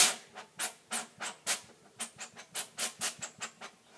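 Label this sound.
flame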